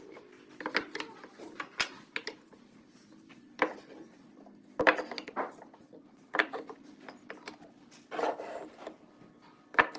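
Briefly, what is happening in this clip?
Wooden boards being set down and stood up against each other on a wooden workbench: irregular knocks and clacks of wood on wood.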